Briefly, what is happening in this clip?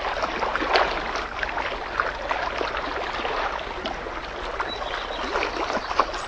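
Small waves lapping and splashing against the rocky lake shore.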